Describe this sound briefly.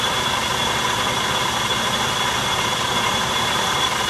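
Metal lathe running steadily while taking a light turning cut on a steel bar.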